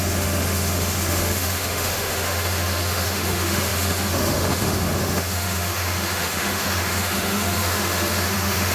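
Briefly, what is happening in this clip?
Farmall 656 tractor engine running at a steady speed, a low, even drone.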